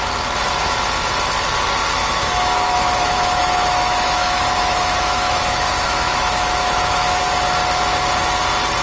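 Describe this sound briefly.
Home-movie film projector running steadily, its motor and film mechanism making a constant mechanical noise, with a faint whine that comes and goes.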